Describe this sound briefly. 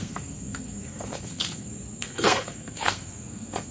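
About seven short, irregular strokes of a long-pole egrek sickle cutting and scraping at oil palm frond bases during pruning, over a steady high-pitched insect drone.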